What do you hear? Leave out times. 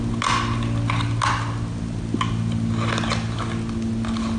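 Small cardboard card box being handled and opened.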